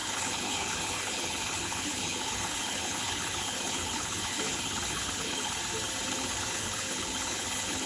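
Electric stand mixer running steadily on low speed, its wire whisk beating runny cake batter in a glass bowl.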